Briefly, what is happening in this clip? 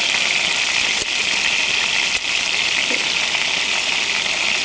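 Meat sizzling in a black camp oven set in hot coals: a steady hiss, with a few light knocks as potatoes are placed into the pot.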